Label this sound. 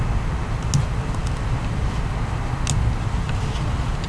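computer mouse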